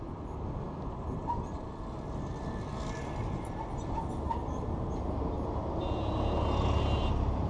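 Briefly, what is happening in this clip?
City street traffic.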